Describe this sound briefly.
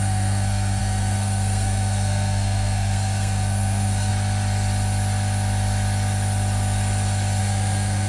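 Handheld heat gun running steadily, a blowing hiss over a low motor hum, as hot air is played over a display circuit board to trace a heat-sensitive intermittent fault.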